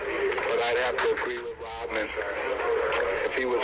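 Speech: a voice talking, with no other sound standing out.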